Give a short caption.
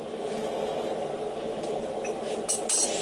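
Steady hum of the forge shop.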